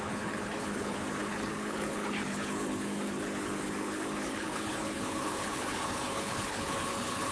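Komatsu hydraulic excavator's diesel engine running steadily. A faint steady whine comes in about halfway through and stops near the end.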